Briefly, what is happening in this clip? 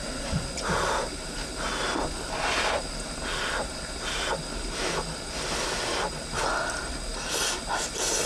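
Close-up eating sounds of hot pot: repeated chewing and slurping of meat and vegetables.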